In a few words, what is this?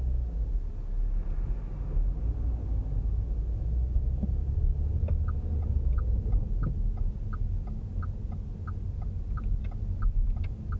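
car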